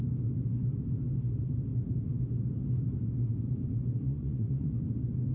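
Steady cabin noise inside an Airbus A330-900neo on approach: a loud, even drone from its Rolls-Royce Trent 7000 engines, with a low hum under a rushing noise.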